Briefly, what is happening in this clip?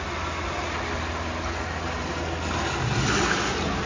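Recorded ocean-surf sound: waves washing in and out in three slow swells.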